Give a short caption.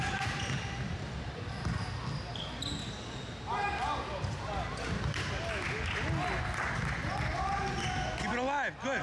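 Basketball bouncing on an indoor court and players running during a game, with voices in the background.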